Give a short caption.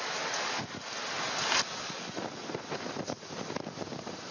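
Storm wind and driving rain in a cold-front squall, with gusts buffeting the microphone.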